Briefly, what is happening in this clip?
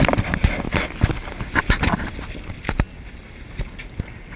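Elephant wading through a shallow river. A faint low rumble first.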